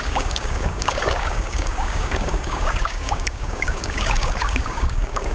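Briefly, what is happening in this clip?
Sea kayak being paddled through calm sea water: irregular splashes and drips from the paddle and water lapping along the hull, over a steady low rumble of wind on the microphone.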